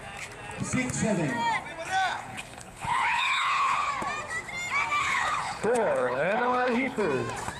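Players and spectators shouting during a volleyball rally. A long, high-pitched shout comes about two and a half seconds in, and a lower shout about five and a half seconds in. A few short knocks of the ball being hit sound between them.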